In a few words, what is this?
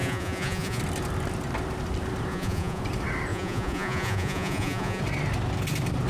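train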